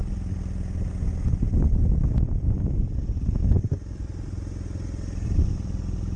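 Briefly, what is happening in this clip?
Adventure motorcycle riding on a gravel road.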